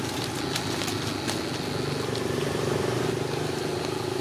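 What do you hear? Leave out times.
A steady low hum like a running motor vehicle engine.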